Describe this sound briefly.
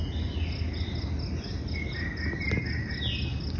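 Dawn chorus: a steady, high-pitched insect chorus pulsing rapidly.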